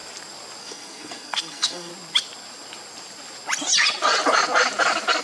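Macaque screaming in a run of harsh, rapid squeals that starts about three and a half seconds in and is the loudest sound, after a few short high squeaks about one and a half seconds in. Insects drone steadily throughout on two high tones.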